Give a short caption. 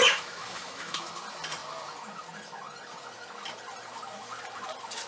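Scattered metal clinks and knocks from car parts and tools being handled.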